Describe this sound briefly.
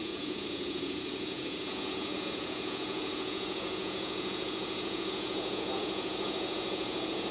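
The EF65 electric locomotive's air compressor running steadily, a hum with a hiss over it, pumping up the locomotive's air supply, which has run empty.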